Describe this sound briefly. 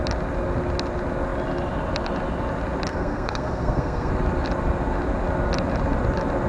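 JR West 113 series electric train at the station platform.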